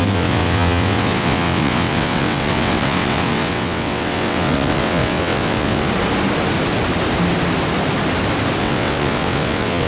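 Steady rushing roar of a waterfall or fast mountain stream. A low hum fades out about a second in.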